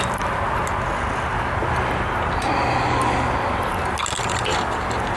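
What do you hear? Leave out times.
Scattered light clicks and clinks of small parts and tools being handled during motorcycle repair, over a steady background hiss.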